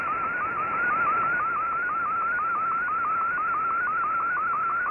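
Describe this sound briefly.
Shortwave digital-mode broadcast heard through the receiver over steady hiss. A short burst of hopping MFSK data tones and a steady single tone.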